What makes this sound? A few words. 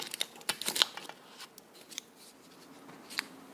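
paper liner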